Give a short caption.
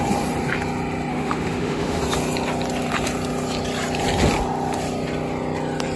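A steady low engine-like hum in the background.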